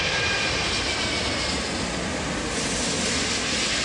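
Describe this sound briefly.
Airbus A380's four jet engines on landing approach passing low overhead: a loud rushing noise with a high fan whine that slides slightly in pitch.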